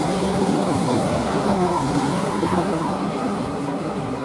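Wuppertal Schwebebahn suspended-railway car running along its overhead steel track: a steady rumble of the steel wheels on the rail, with a faint wheel squeal about a second in.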